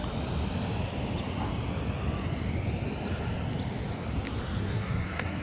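Steady rumbling wind noise on the microphone, with a few faint, short calls from a flock of birds flying overhead.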